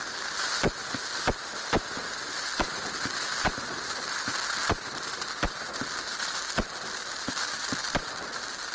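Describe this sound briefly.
Firework display: a rapid, irregular string of sharp bangs and pops from bursting fireworks, over a steady crackling hiss.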